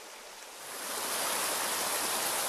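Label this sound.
stream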